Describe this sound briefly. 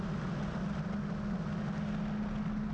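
Motorcycle engine running at a steady road speed, its note rising and easing slightly a few times, under heavy wind noise on the bike-mounted camera's microphone.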